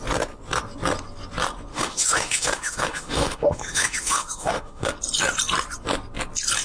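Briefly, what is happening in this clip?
Ice being bitten and chewed: clear moulded ice discs crunched into many crisp, irregular cracks and crackles.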